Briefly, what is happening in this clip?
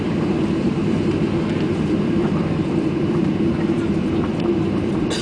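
Steady cabin noise of a Boeing 737-800, its CFM56-7B jet engines humming over a low rumble, heard from inside the passenger cabin while the aircraft moves on the ground.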